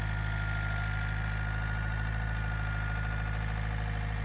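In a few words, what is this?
backhoe engine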